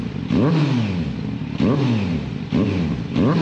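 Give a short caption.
Kawasaki Z900's 948 cc inline-four revved with its muffler removed.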